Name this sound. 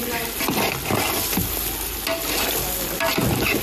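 frying pan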